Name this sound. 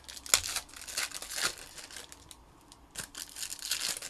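card pack wrapper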